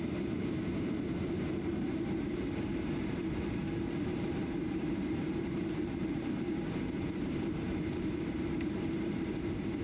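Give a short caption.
Cabin noise inside a Boeing 737-800 taxiing: a steady hum from its CFM56-7B jet engines at taxi power over a low rumble.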